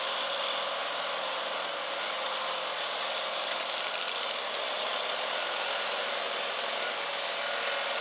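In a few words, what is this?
truck engine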